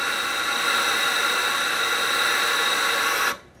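Compressed air hissing steadily from a leaking Tippmann A5 paintball marker. The leak seems to come down the barrel or from around the valve assembly where the tombstone meets the valve. The hiss cuts off suddenly near the end.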